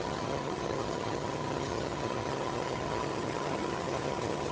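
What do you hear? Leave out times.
A small lathe turning a wooden handle blank, with its dust extraction running.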